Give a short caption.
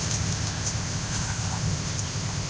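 Steady low rumble with an even hiss over it, a few faint clicks scattered through.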